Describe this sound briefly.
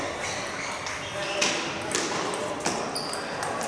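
Table tennis balls clicking off tables and bats in scattered, irregular rallies on several tables in a hall.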